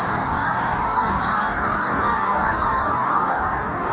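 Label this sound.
vehicle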